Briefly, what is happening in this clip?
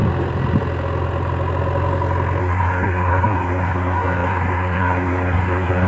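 A toy RC JCB backhoe loader's engine-idling sound plays steadily and grows slowly louder.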